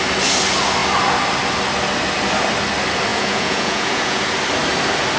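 Steady, loud industrial machinery noise with a faint hum running through it, and a short burst of high hiss about half a second in.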